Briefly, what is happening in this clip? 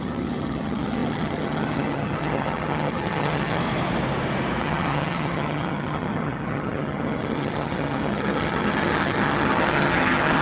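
Electric tram running along its track, heard from inside the car.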